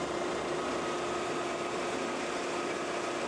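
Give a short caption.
Kalamazoo AH9AW automatic horizontal band saw running dry, its main drive and hydraulic motor going steadily with a held hum under the rasp of the blade cutting round steel bar.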